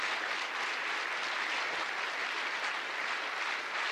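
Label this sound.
applause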